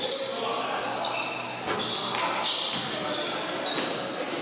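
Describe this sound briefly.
A basketball bouncing on a gym floor amid players' shouts and chatter, echoing in a large hall.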